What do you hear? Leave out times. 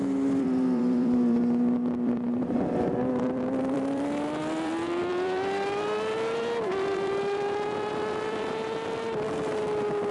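Sport bike engine running at track speed, heard from the onboard camera over steady wind rush.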